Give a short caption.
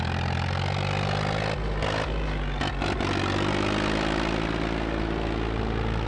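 Diesel tractor engines running hard and revving as they pull through soft mud, the engine note rising and falling. The sound changes abruptly several times where the recording is cut.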